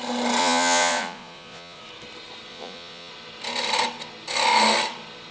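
Spindle gouge cutting a spinning chair-leg blank on a wood lathe, shaving the wood in four separate cuts: a longer one of about a second at the start, then three shorter ones in quick succession near the end. A faint steady hum runs underneath.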